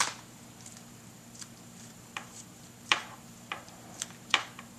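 Aluminium foil being handled and pressed into play-doh: a scattering of light, irregular clicks and crinkles, with a faint steady hum underneath.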